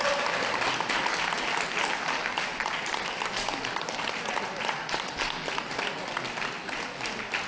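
Audience applauding, a dense patter of many hands clapping that eases off toward the end.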